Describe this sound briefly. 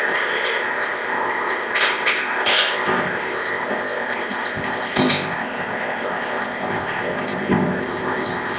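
Car engine running steadily with a whine, under a power steering pump that has lost its fluid through a failed seal.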